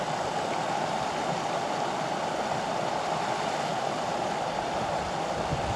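Shallow stream rippling over stones in small riffles: a steady, even rush of water.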